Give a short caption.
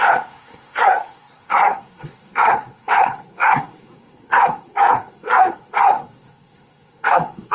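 A dog barking at a baby buzzard it has found.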